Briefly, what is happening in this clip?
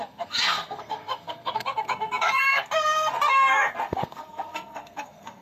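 Chickens clucking.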